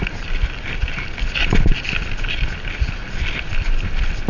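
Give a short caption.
Mountain bike rolling along a gravel track: steady tyre crunch and rattle, with a few sharp knocks as the bike jolts over bumps.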